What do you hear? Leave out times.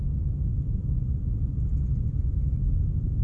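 Steady, loud low rumble with no breaks, over a faint thin steady tone.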